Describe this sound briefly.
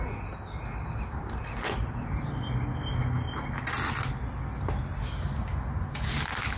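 Handling noise from a phone being held while filming: scattered light clicks and scuffs, a few louder ones, over a steady low rumble.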